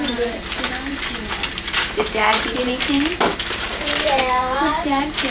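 Young children's voices babbling and murmuring in short, wordless stretches, with a single sharp click about three and a half seconds in.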